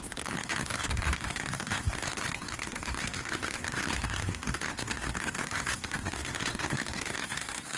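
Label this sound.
sparkler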